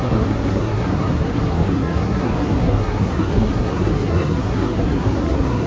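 Wind rumbling on the microphone at the harbour's edge, a steady low noise, with a faint short hum about one and a half to two and a half seconds in.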